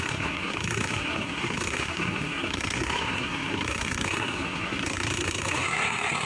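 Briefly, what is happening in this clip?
Tractor diesel engine running steadily.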